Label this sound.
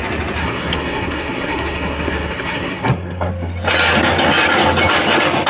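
dump truck loading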